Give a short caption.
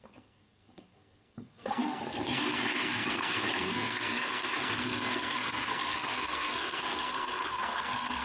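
A few faint clicks.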